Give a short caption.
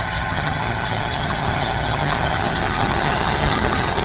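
John Deere tractor's diesel engine running steadily at working revs while it pulls a vintage Massey Ferguson small square baler that is baling hay. The baler's mechanism gives a fast, continuous clatter over the engine.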